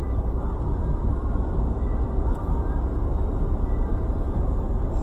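Steady low rumble of a car driving on a snow-covered road, heard from inside the cabin: engine and tyre noise.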